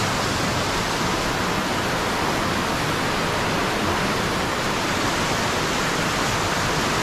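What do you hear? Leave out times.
Muddy floodwater rushing fast down a swollen creek.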